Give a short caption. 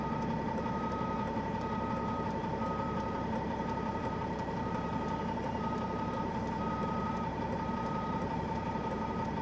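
Idling truck engine heard from inside the cab as a steady hum.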